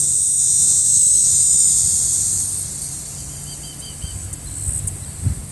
Soundscapes > Nature
Ambience - Afternoon Ambience with Insects and Brown-headed Nuthatch
A short and sweet afternoon ambience recorded with an LG Stylus 2022 with insects and a brown-headed nuthatch.
nuthatch, insect